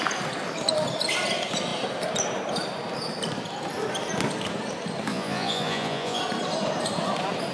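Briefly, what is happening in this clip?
Live indoor basketball game sound: a basketball bouncing on a hardwood court, with short sharp knocks and squeaks, under the calls and chatter of players and spectators, echoing in a large gym hall.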